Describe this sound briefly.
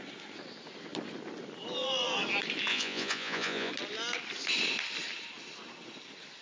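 Footballers shouting short calls to each other across an outdoor pitch.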